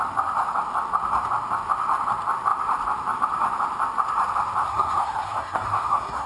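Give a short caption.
HO-scale Bachmann 0-6-0 steam switcher's DCC sound decoder playing fast steam chuffing through its small speaker.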